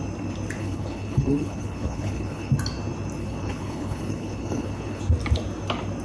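Close-miked handling of food: soft squishing and light clicks as rice rolls are picked up and dipped in sauce, with a few dull thumps, the loudest about five seconds in, over a steady low hum.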